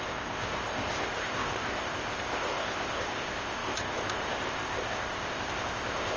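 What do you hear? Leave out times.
Fast river current rushing steadily past the bank, with a few sharp clicks.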